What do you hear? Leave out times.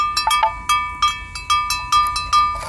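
Metal bells clanking in irregular runs of strikes, each run ringing on at two close pitches.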